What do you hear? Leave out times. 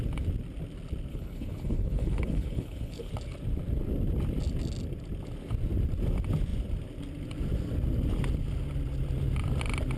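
Wind buffeting the microphone over the low running noise of a small fishing boat.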